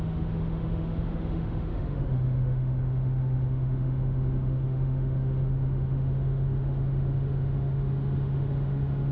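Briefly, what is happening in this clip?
Cabin sound of a Ford Mondeo Mk3 driving.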